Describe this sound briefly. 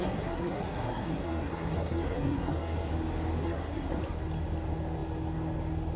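Tokyu 8500 series electric train running, its Hitachi and Toyo Denki traction motors giving a steady hum of several tones over the rumble of wheels on rail.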